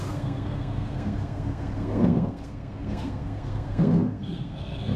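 Steady low mechanical rumble, with two short louder sounds about two and four seconds in.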